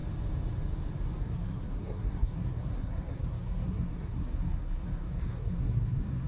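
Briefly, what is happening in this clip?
Low, steady engine rumble.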